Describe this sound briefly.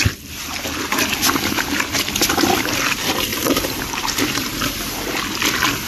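A hand squelching and slopping through wet chopped green leaves mixed with water in a pot, kneading homemade pig feed, in irregular wet squishes.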